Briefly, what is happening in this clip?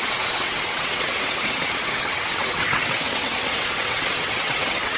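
Corded angle grinder with a red abrasive wheel running steadily against a rusty metal handwheel, stripping off rust: a continuous hissing grind.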